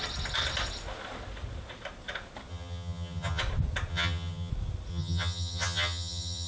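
Ratchet wrench clicking in quick runs as engine mounting bolts are turned in, once near the start and again for the last couple of seconds, with a few separate light metal clicks in between.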